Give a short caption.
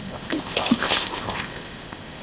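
Water splashing and sloshing as a hooked pike is drawn to the side of a boat, with scattered clicks and knocks.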